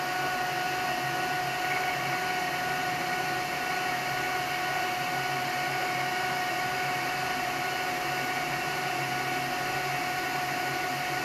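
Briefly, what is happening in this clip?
Metal lathe starting up.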